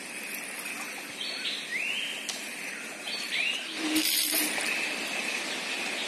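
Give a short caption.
Tropical estuary forest ambience: many short rising-and-falling bird whistles over a steady high drone.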